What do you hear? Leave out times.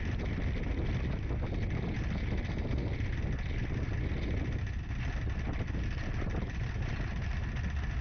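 Wind on an action-camera microphone and tyre noise from a trike rolling along a paved path: a steady, even rush with a faint steady high tone running through it.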